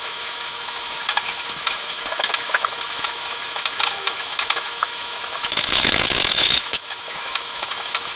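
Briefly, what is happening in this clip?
Hands kneading crumbly chickpea-flour dough in a glass mixing bowl.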